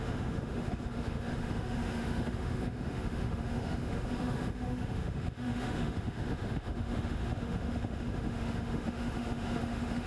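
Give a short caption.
Storm X3 multirotor drone's electric motors and propellers humming steadily in flight, heard close up from the camera on its own frame. The buzz holds several tones at once that drift slightly in pitch as the drone climbs and manoeuvres.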